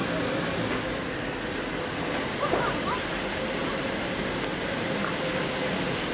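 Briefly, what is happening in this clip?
Lifted Jeep on 37-inch tyres driving slowly: engine running steadily and tyres crunching over rocky ground.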